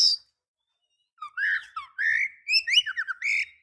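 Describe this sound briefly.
Oriental magpie-robin singing: loud bursts of varied whistles and chirps, the notes gliding up and down, broken by short pauses.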